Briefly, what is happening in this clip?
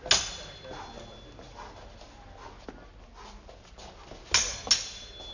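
Fencing swords clashing in a sparring exchange.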